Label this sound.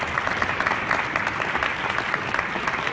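applause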